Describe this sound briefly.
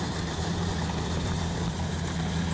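Kubota crawler combine harvester's diesel engine running steadily under load while cutting and threshing rice, a constant low engine hum with the even mechanical whirr of the header and threshing works over it.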